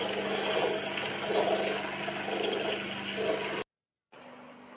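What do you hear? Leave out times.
Hand-held buffing machine's abrasive wheel grinding against precured tread rubber, a loud steady rasping over the motor's hum, buffing the rubber before solution is applied.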